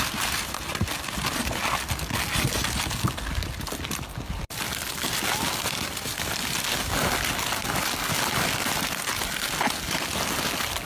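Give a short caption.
Plastic snack packets crinkling and rustling as a group of monkeys handle and tear at them, over steady outdoor background noise.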